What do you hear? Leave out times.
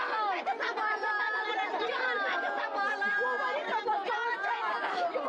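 Many people talking and calling out at once, their voices overlapping in a dense, continuous crowd chatter.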